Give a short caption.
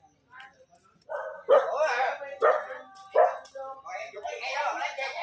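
A dog barking in short separate bursts, mixed with a person's raised voice.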